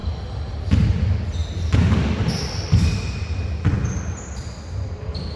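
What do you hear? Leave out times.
Basketballs bouncing on the court in a large, echoing sports hall, with several separate thuds. Short high squeaks of sneakers on the floor come between the bounces.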